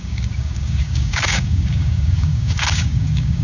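A woven plastic sack rustling and scraping under a hand in three short strokes about a second and a half apart, over a steady low rumble.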